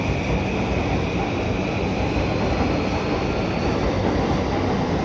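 Electric train running through a railway station: a steady rumble of wheels on rails, with a faint whine that rises slowly in pitch midway.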